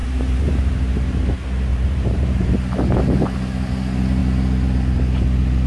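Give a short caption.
Lamborghini Urus's twin-turbo 4.0-litre V8 idling steadily.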